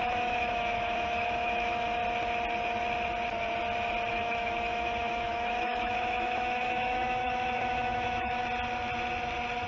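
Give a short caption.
Chimera 7 long-range FPV quadcopter's brushless motors and propellers whining steadily under climbing throttle.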